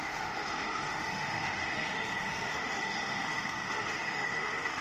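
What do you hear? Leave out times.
Truck-mounted borewell drilling rig running steadily: a loud, continuous mechanical rattle as it drills and flushes muddy water and rock cuttings up out of the bore.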